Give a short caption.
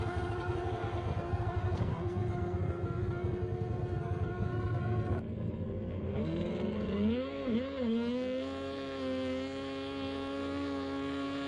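Modified garden tractor engine running hard at a steady pitch while pulling the sled down the track.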